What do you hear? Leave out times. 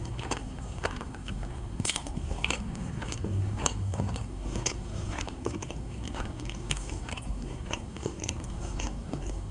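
A person chewing a mouthful of sushi rolls close to the microphone: many small sharp chewing clicks.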